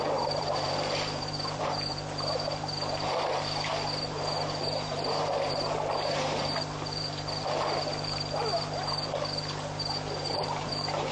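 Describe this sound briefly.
Crickets chirping steadily in a fast, high-pitched pulsing trill over a steady low hum.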